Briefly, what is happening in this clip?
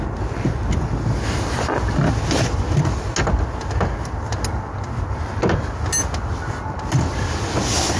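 Hand tools working on a car engine.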